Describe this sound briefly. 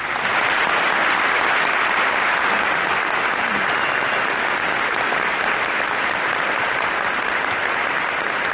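Audience applauding at length to welcome a speaker.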